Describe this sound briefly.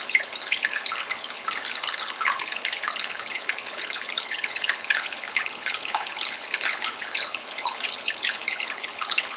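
A thin stream of water falling into a water-filled ceramic basin, making a steady, fast patter of drips and small splashes.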